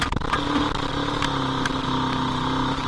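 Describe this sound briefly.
Motorcycle engine running under way, its pitch shifting up and down with throttle and speed, under loud steady wind rush on the camera microphone while riding in the rain.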